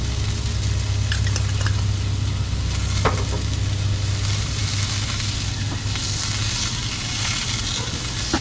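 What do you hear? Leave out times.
Sausages and chopped vegetables sizzling steadily on a hot flat-top griddle.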